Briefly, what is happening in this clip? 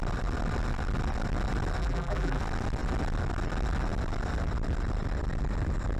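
Loud wind noise buffeting the onboard microphone of a small twin-propeller electric RC plane in flight, with a faint thin whine from its motors and propellers behind it.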